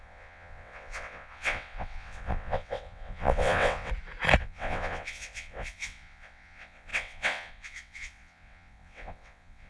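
Irregular sharp clicks and light metallic taps of hand tools and lever parts being handled during a motorcycle lever swap, with a denser, louder clatter about three and a half to four and a half seconds in.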